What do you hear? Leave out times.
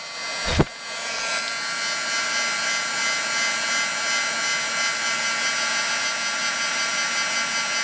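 Handheld heat embossing tool blowing steadily, a continuous fan whir with a steady hum, as it melts black embossing powder on a stamped sentiment.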